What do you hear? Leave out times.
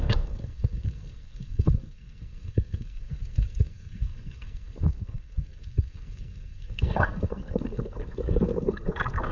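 Water sloshing and gurgling against the microphone, with a dense run of irregular low knocks and a few sharper clicks.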